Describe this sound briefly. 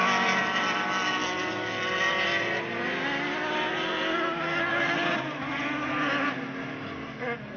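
Several autocross racing buggies' engines revving hard together, the pitch of each rising and falling through gear changes.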